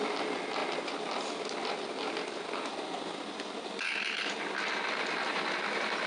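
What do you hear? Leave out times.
Redcat Gen 8 RC rock crawler's electric motor and geared drivetrain whirring and rattling as the truck crawls slowly.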